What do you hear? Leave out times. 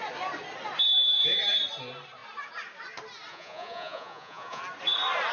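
Crowd chatter, many voices talking and calling at once.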